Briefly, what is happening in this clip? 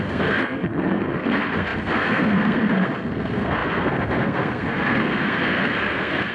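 Wind buffeting a helmet camera's microphone during a fast mountain-bike descent, with tyres rolling on a dirt trail and brief knocks and rattles from the bike.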